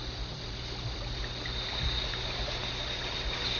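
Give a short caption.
Forest ambience with a steady high hum.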